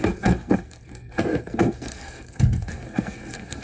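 Plastic packaging being handled while a parcel is unpacked: irregular crinkling and rustling with scattered crackles and a few soft knocks.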